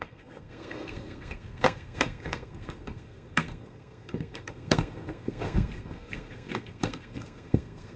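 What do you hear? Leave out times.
Irregular small clicks and taps as a mini Phillips screwdriver works out the screws holding the laptop's drive bracket and gloved hands handle the small metal and plastic parts.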